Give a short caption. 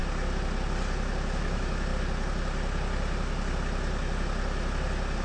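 2017 Land Rover Discovery's 3.0 turbo engine idling steadily while the air suspension raises the body to maximum height in jacking mode.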